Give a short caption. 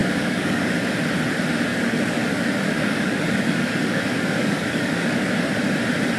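Steady, unchanging hum and hiss with no distinct events: continuous machine-like background noise.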